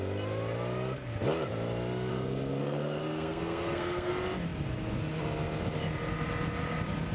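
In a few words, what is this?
motorcycle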